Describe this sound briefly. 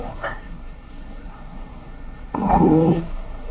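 Malshi (Maltese × Shih Tzu) puppy growling at its own reflection in the mirror.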